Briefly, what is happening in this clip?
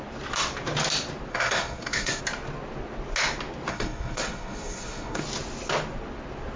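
Irregular sharp plastic clicks and snaps from a multi-compartment plastic pencil box being handled, as its trays and small drawers are pushed shut and its lid is closed.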